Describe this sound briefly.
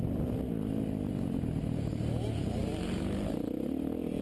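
Motocross dirt bike engine heard up close from the rider's position, revving up and dropping back over and over as the throttle is worked and gears are shifted around the track.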